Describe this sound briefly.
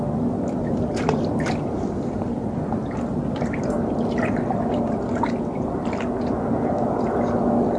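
A steady low drone with two faint held tones in it, and scattered small clicks and ticks over the top.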